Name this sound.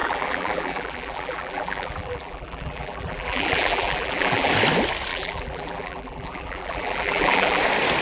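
sea waves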